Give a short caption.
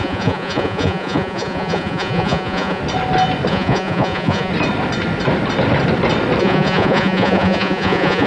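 Train rolling past: the steel wheels of passenger coaches click steadily over rail joints, with thin high tones ringing over the rumble.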